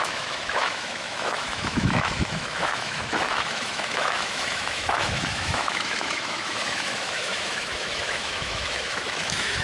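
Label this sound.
footsteps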